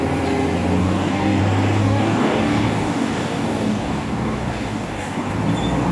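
Steady road traffic noise, with vehicle engines running.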